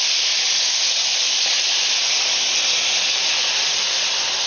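Broth poured into a hot frying pan of oil, hissing and sizzling steadily as it hits the hot fat, easing off slightly near the end.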